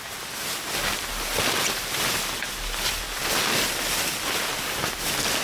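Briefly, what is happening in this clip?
Nylon tent fabric swishing and rustling as the tent is shaken out and spread on a wooden deck.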